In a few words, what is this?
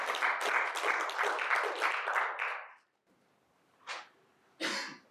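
applause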